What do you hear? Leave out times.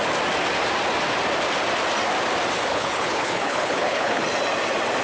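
Intermodal freight train of highway trailers on flatcars passing close by at speed: a steady, loud rush of steel wheels on rail with rattling cars, unbroken for the length of the train.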